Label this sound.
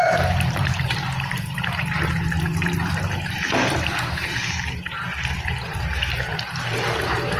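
rooster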